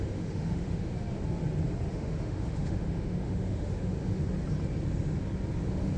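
Steady low rumble of outdoor background noise, like road traffic, with no clear single event.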